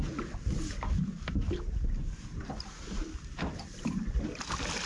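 Wind buffeting the microphone over the rumble of water against a small boat's hull, with scattered knocks and clicks from fishing rods and gear being handled.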